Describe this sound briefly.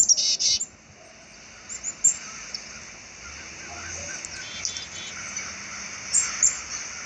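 Black-capped chickadees calling from the treetops.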